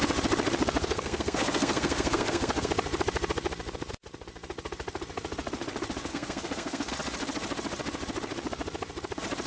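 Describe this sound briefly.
Helicopter rotor sound with a steady, fast blade chop over a constant engine noise.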